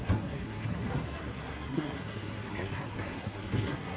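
Car driving along the road, heard from inside the cabin: a steady low rumble of engine and tyre noise.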